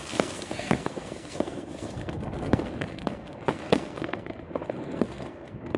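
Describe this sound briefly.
Fireworks rockets and firecrackers going off in great numbers: dense, irregular bangs and crackles with no pause.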